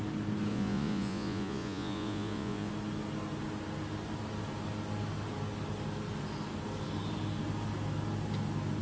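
A steady low mechanical drone, like a motor or engine running, goes on throughout, with a few faint high bird chirps over it.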